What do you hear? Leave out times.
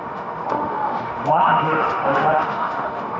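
Outdoor tennis-court ambience between points, with scattered voices.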